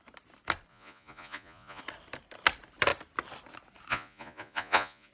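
Scissors snipping and hard plastic toy packaging being handled: a scattered series of about ten sharp clicks.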